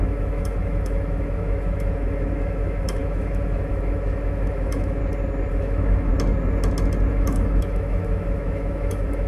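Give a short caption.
Engine idling steadily, with scattered faint clicks and ticks over it.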